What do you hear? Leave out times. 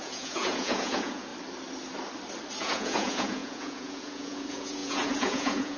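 Automatic cardboard partition assembly machine running through its cycle.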